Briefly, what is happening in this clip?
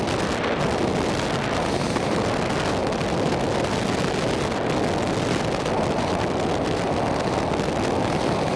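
Steady rush of freefall wind buffeting the microphone during a tandem skydive, with no break or change throughout.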